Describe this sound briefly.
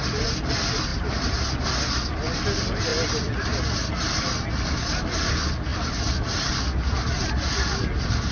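Steam-driven vertical frame saw cutting through a log.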